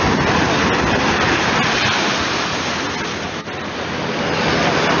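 Ocean surf breaking and washing up the beach: a steady rushing noise that dips briefly about three and a half seconds in.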